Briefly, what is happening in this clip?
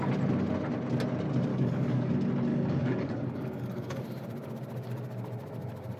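Massey Ferguson 2605 tractor's engine running steadily.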